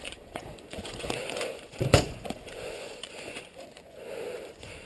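Footsteps and rustling through dry undergrowth and branches, with a few light clicks and one sharp knock about two seconds in.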